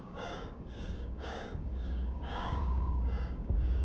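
Quick, heavy human breaths, about two a second in a steady rhythm, over a low bass drone that swells louder in the second half.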